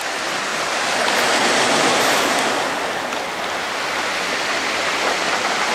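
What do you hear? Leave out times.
Sea surf washing on a rocky shore.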